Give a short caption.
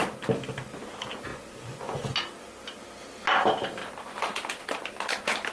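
Handling of a plastic electric coffee grinder with its lid off.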